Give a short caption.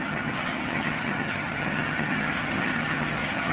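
Passenger express train passing close by.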